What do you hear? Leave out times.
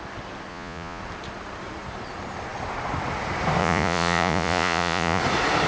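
Class 800 express train approaching and passing at speed, its wheels clicking in a steady beat over the rails.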